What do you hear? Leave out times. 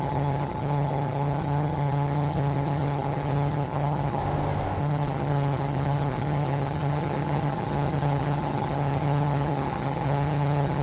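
Land Africa ultralight's Rotax engine and propeller droning steadily at cruise power, heard from inside the open cockpit.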